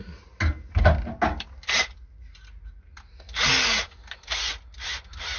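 Cordless drill-driver run in several short bursts, the longest and loudest about three and a half seconds in, working on screws inside a gas tankless water heater.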